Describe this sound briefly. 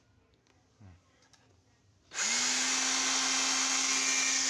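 Bosch GBH 24V cordless SDS rotary hammer.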